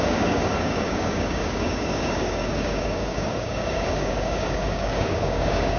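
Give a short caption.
A freight train of autorack cars rolling past close by, with steady wheel and rail noise.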